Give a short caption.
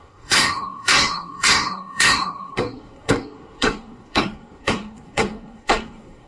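Hammer blows on a Subaru XV Crosstrek's steel rear wheel hub, each strike ringing.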